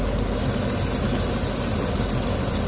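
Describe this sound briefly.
Spam slices and eggs sizzling in hot oil in two frying pans.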